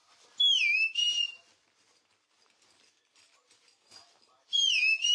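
Whistling twice, each a short note that falls in pitch and then levels off, the second a repeat of the first about four seconds later.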